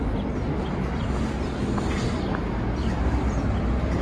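City street ambience: a steady low rumble of traffic with faint voices of passers-by.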